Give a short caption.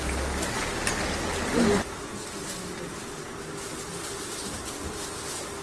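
Hotteok frying in a shallow layer of oil on a flat griddle.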